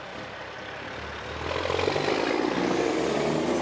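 Semi-truck's diesel engine and tyres driving past close by, getting louder about halfway through as the tractor and its trailer go by.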